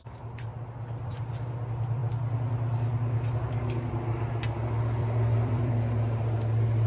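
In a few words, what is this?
engine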